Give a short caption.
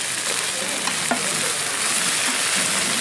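Egg and glass-noodle batter for gyeran mandu sizzling on a flat steel griddle while a metal spatula scrapes it up and chops through it, with short clacks of the blade on the plate.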